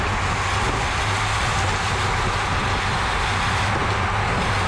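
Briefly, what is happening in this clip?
Steady, loud wind rush over a bicycle-mounted camera's microphone while riding at racing speed.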